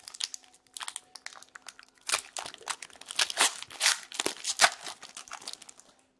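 A hockey card pack wrapper being torn open and crinkled in the hands, a run of irregular crackling and tearing that stops about six seconds in, followed by a single small click.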